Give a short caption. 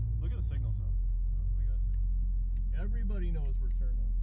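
1968 Plymouth Satellite's V8 engine and drivetrain droning steadily while driving, heard from inside the cabin.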